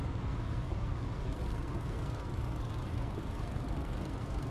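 Wind buffeting the microphone: a steady, fluttering low rumble over an even hiss.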